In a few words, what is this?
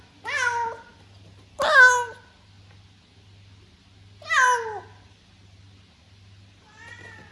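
cat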